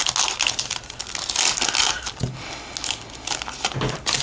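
Wrapper of a trading card pack crinkling and tearing as hands open it, in short crackling bursts that are loudest about two seconds in.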